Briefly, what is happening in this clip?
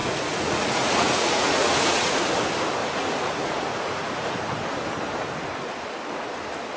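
Steady rushing of sea surf and wind.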